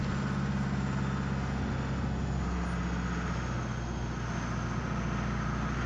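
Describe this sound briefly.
Air-cooled Deutz diesel engine of an Otokar M-2000 bus, heard from inside the cabin, running steadily under way with a high whine over its low drone.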